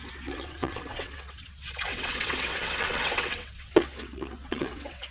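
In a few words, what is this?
pouring water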